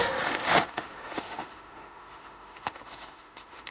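Plastic packaging rustling as a pair of bicycle pedals is unwrapped by hand, loudest in the first second. Then a few faint clicks of the parts being handled.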